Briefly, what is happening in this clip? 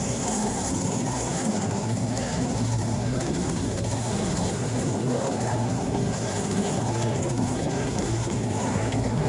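Steady, loud drone of a Ford Tri-Motor's three radial engines and propellers in cruise, heard from inside the cabin, with a slight pulsing in the low drone and wind rushing over it.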